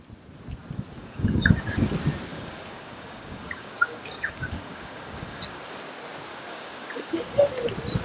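Outdoor ambience over a steady low hiss, with scattered short bird chirps. There are brief low rumbles about one and a half seconds in.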